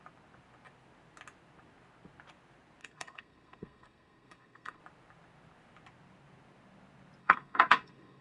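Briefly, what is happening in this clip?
Combination wrench clicking against an intake manifold bolt as it is turned in short strokes, a scatter of small metal clicks.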